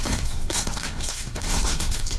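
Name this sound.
card pack wrapper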